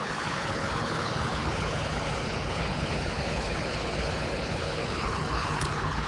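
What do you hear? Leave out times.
Steady outdoor rumble and hiss.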